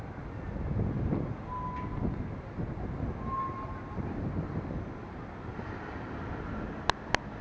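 Electric KRL commuter train running on the track, a low uneven rumble with two short high tones in the first half. Two sharp clicks close together come near the end.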